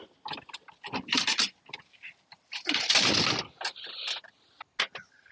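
Clattering and knocking of a Thule roof-mounted lift-assist kayak rack and the plastic kayak hull as the boat is swung up onto the car's roof bars, with a loud clatter about one and a half seconds in, the loudest bang about three seconds in, and a sharp click near the end as it settles.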